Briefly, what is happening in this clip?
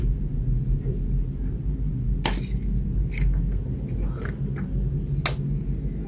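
Plastic protective film being peeled off a new iPhone: crinkling with a handful of short, sharp crackles.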